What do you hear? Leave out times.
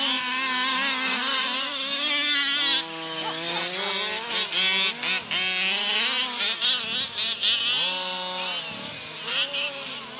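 Several 1/5-scale petrol RC cars' small two-stroke engines buzzing and revving at once. Their overlapping pitches rise and fall as the cars race.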